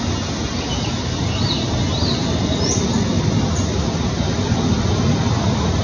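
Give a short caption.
Baby macaque giving short, high squeaking cries that sweep up in pitch, a dozen or so scattered irregularly, over a steady rumbling background noise and a constant high-pitched tone.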